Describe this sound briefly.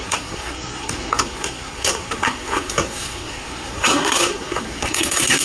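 Light scattered clicks and taps as the trolling motor's long through-bolts and plastic housing are handled during reassembly.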